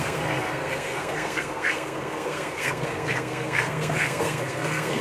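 Wheat flour roasting in ghee in a kadhai, stirred with a wooden spatula: the thick paste bubbles and spits with short, irregular pops every half second or so over a steady sizzle. It is being roasted until it turns brown.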